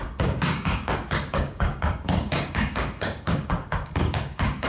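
Tap shoes' metal taps striking a hard floor in a fast, even run of about five taps a second, the heel drops and brushes of eight-count tap turns done one after another.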